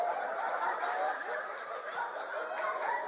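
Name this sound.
audience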